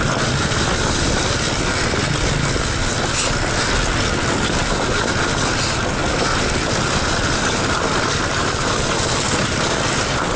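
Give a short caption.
2018 KTM 300 TPI fuel-injected two-stroke dirt bike engine running under way off-road.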